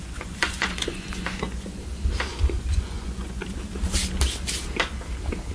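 A person biting into a cheeseburger and chewing it: soft mouth sounds and small scattered clicks, with a few sharper crisp sounds about four to five seconds in.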